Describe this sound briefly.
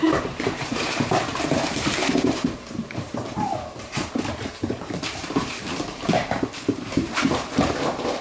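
Six-week-old Labradoodle puppies playing on a hard floor: a busy run of small clicks and knocks from paws and toys, with short puppy whimpers and yips mixed in.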